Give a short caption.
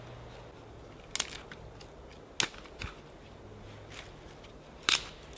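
Dry twigs being snapped by hand for kindling: a string of sharp, irregularly spaced cracks.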